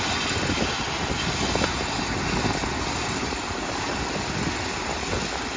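Kubota rice combine harvester running steadily as it cuts and threshes standing rice, a dense low engine and machinery hum without letup.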